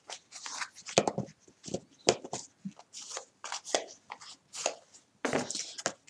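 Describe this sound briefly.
Baseball trading cards being flipped through by hand in a stack.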